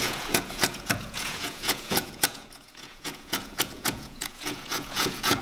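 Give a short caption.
Long wood chisel cutting and paring out a mortise in a timber, in quick, irregular strokes of steel scraping and biting into wood.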